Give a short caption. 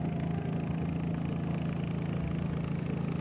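Small boat's outboard engine running steadily at cruising speed, a constant drone with no change in pitch, as the boat travels along the river.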